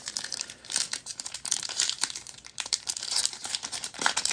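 A foil trading card pack wrapper being torn open and crinkled by hand: a dense, irregular crackle that gets louder near the end.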